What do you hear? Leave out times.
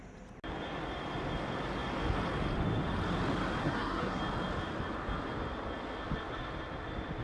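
Birds chirping over a steady low rumble.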